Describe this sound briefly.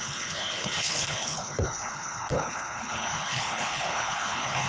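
Handling knocks and clicks as a phone is moved and set down.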